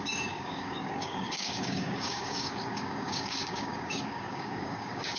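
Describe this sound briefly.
Steady room hum with a few sharp clicks and knocks.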